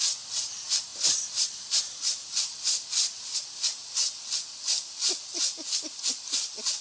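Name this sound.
lawn sprinkler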